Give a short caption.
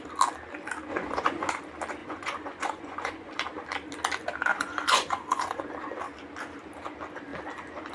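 Close-miked eating: wet chewing of hand-fed mouthfuls of rice and curry, broken by bursts of sharp crunching from bites of crisp papad.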